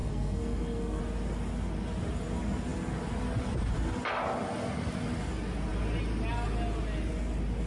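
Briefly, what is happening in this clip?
Diesel telehandler engine running steadily with a low hum, over an even hiss of rain.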